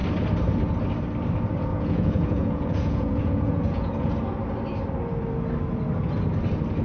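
Inside a BMC Procity city bus under way: its Cummins ISB turbo-diesel engine and road noise run steadily. A sharp knock from a loose part comes about three seconds in and again near the end.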